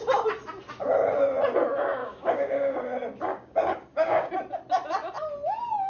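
Young women laughing and chattering. From about five and a half seconds in, a simple tune of held notes stepping up and down begins.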